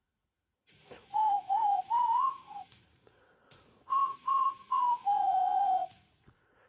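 A person whistling a tune in short phrases, the pitch wavering and gliding between notes. It starts about a second in and breaks off for about a second near the middle.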